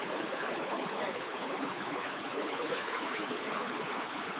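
Steady background hiss of outdoor ambience, with a brief high, thin note about three seconds in.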